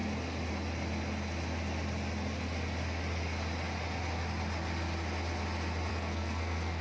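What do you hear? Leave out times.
Machinery of a core-filled puffed snack extrusion line running: a steady mechanical drone with a strong low hum underneath.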